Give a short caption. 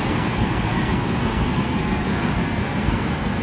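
Road traffic noise, with a vehicle's engine and tyres rumbling.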